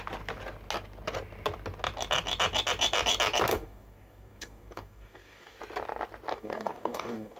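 Clear plastic toy packaging being handled and cut with a knife: scattered clicks and crackles, then a rapid rasping run of strokes about one and a half seconds in that lasts nearly two seconds, followed by lighter handling noise.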